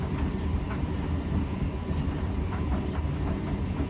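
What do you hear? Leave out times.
Steady low rumble of a moving vehicle, with a faint steady tone and scattered light clicks.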